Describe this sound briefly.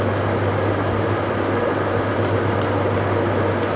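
Steady hum and hiss of a running household appliance, with a strong low hum underneath.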